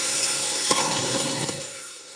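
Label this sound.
drill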